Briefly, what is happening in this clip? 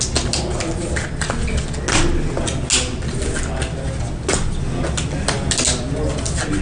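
Trading cards being handled in clear plastic sleeves and card holders: about six sharp plastic clicks and snaps at irregular intervals.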